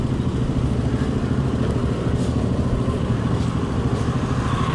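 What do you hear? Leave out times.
Motorcycle engines running in the street.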